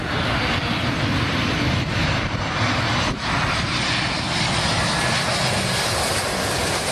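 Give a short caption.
Jet airliner's engines passing low overhead on landing approach.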